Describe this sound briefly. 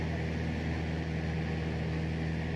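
Propeller plane's engine running steadily at cruise, heard from inside the cabin: a constant hum with the rush of air over the fuselage.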